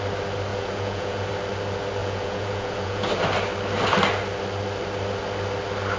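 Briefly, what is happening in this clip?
Steady room hum with a few brief swishes from a karateka's kata techniques.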